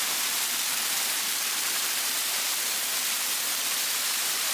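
Steady, loud rush of a waterfall: close, even hiss of falling water with no break.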